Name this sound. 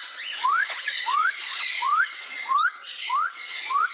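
whistle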